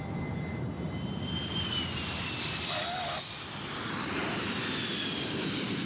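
Jet engines of a four-engine Boeing 747 airliner at takeoff power: a loud, steady rush with high whining tones over it.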